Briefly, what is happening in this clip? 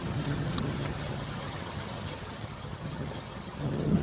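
Steady rain with rolling thunder: low rumbles swell several times.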